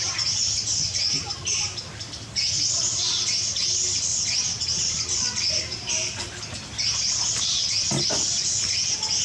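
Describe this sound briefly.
Outdoor chorus of birds and insects chirping, high and continuous with a few short breaks.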